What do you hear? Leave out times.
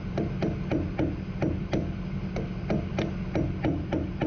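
Steel hammer striking a punch against the head of a hydraulic cylinder.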